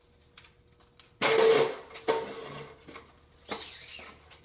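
Steel tape measure blade being pulled out, in three short rattling bursts, the first the loudest.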